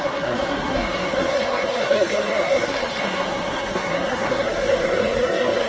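Large mobile crane running steadily with a droning whine while it holds and slowly swings a long steel gantry; the pitch of the whine dips slightly about half a second in.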